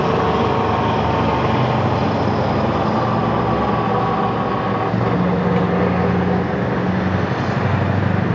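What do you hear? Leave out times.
Diesel engine of a Scania tractor unit running as the truck drives along a street.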